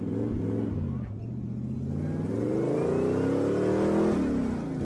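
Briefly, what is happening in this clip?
Rat rod's engine revving hard under acceleration.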